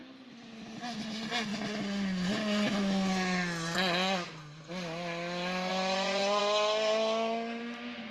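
Rally car engine accelerating hard, its note climbing steadily, with a brief break about four seconds in where the revs drop, as at a gear change, before it climbs again in one long pull. Near the end another engine note comes in.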